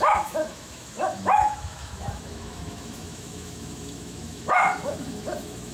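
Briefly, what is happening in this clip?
A dog barking in short, separate barks.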